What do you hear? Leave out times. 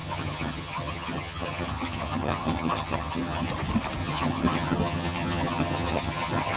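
Herd of Icelandic horses splashing through a shallow running stream, with hooves thudding irregularly.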